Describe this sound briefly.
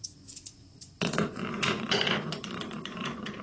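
Glass marbles rolling and clattering through a wooden block marble run: a low rolling rumble dotted with many sharp clicks as the marbles hit edges and drop between blocks.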